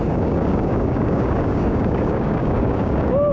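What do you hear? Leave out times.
Wind buffeting the microphone of a camera carried on a mountain bike descent: a loud, steady rushing noise.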